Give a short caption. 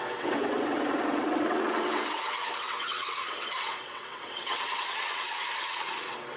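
Milling machine spindle running while a hole is drilled and bored in an aluminum block: a steady motor hum with cutting noise that changes from stretch to stretch, briefly dropping out a few times.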